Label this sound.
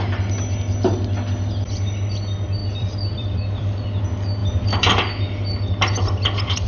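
crane grab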